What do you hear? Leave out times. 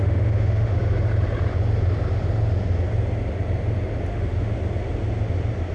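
Steady rushing noise of river water spilling over a low-head dam and running through rocky shallows, with a low rumble of wind on the microphone.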